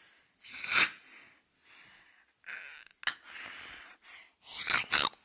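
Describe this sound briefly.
Small shaggy dog snorting and sneezing in short huffs right at the microphone during rough play.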